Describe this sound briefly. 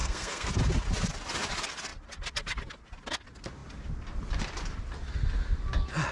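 Plastic wrapping on a foam mattress rustling and crinkling as the mattress is shoved up onto a high bunk.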